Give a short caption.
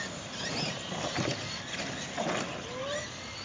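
Radio-controlled monster trucks racing on concrete: drivetrains and tyres whirring, with repeated clacks and knocks as they run over and land off the wooden track ramps.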